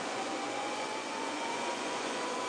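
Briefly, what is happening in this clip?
KingTech K-310G model jet turbine running steadily on a thrust test stand.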